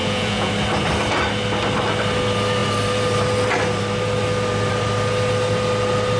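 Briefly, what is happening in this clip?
John Deere 200C LC excavator's diesel engine running steadily under load, with a steady hum and higher whining tones as the boom and bucket work. Several clanks and scrapes of the bucket in dirt and rock.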